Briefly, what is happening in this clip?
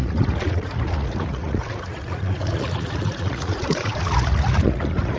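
Muffled, near-silent underwater sound.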